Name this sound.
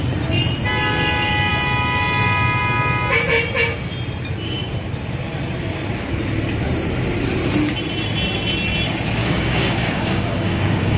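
vehicle horn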